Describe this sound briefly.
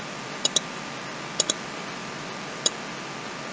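Computer mouse clicks over a faint background hiss.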